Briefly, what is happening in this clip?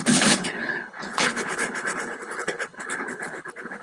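Painting tools being handled: a few sharp clicks and knocks.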